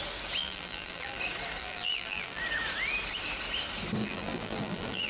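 Birds calling in the open with short, swooping chirps, several in each second, over a steady outdoor background hiss. A brief low knock about three and a half seconds in.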